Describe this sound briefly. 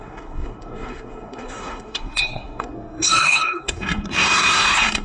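Irregular series of sharp knocks, clunks and cracks.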